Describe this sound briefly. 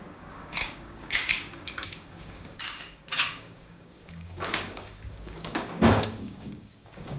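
Objects being handled in a small room: a scattered series of sharp clicks and knocks.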